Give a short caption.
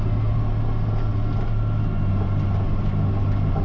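CAT 938G wheel loader's diesel engine running steadily under load while plowing snow, heard from the operator's seat.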